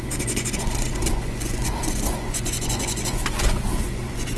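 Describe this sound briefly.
Pencil scratching across paper in many short strokes as fur and outlines are sketched in.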